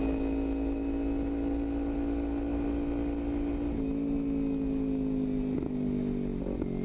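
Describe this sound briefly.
Kawasaki Ninja 300 parallel-twin engine under way with a passenger, over a steady low rumble of wind and road noise.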